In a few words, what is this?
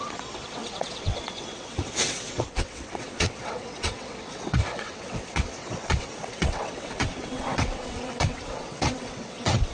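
digging tool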